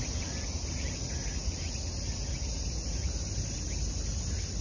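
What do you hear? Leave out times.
Cicadas buzzing steadily in the garden trees in a dense summer chorus.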